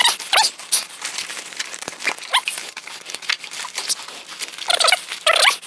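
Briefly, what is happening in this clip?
Rustling and scraping of a loaded Kifaru Mod Deuce nylon pack on an ARK frame being handled.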